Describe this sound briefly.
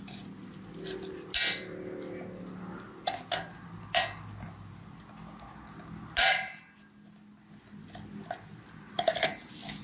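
Sharp cracks and clicks of a 4R25 6V lantern battery's plastic case being pried apart along its glued or welded seam.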